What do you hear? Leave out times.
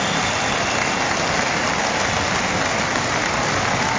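Large concert-hall audience applauding and cheering in a steady ovation, with a few whistles.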